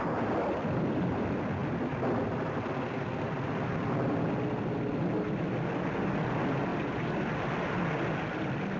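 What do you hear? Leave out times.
A sudden heavy downpour.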